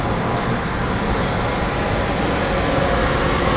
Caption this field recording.
From the station hall, Through the underground road, Walk to the station platform